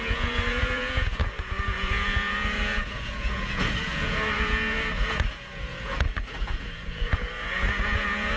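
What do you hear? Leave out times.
Metro 6R4 rally car's V6 engine heard from inside the cockpit, driven hard. It revs up in pitch and drops back again and again as it pulls through the gears and into bends, with short sharp knocks in between.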